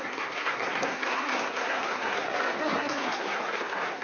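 Audience applauding, a dense, even clatter of many hands clapping.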